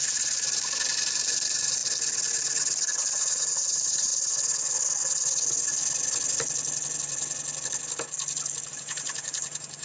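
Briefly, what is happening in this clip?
Sandpaper wrapped around a stick, rubbed back and forth by hand along a steel Japanese kitchen knife blade: a steady, high, scratchy hiss.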